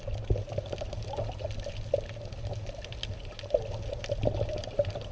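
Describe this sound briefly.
Sea water sloshing, gurgling and bubbling, heard underwater close to a swimmer doing front crawl.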